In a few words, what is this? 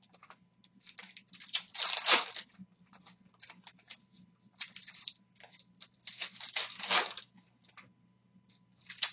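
foil wrapper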